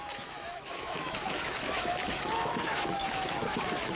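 A group of soldiers with voices, footsteps and clattering gear, growing louder about a second in.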